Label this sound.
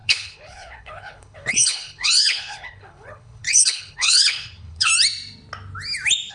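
parakeet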